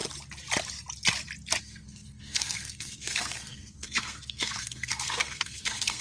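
Shallow muddy water sloshing and splashing in quick, irregular strokes as a bolo is scraped through the mud beneath it, in a search for freshwater clams.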